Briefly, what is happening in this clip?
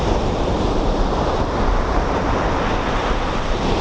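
Ocean surf breaking on a sandy beach: a continuous wash of waves.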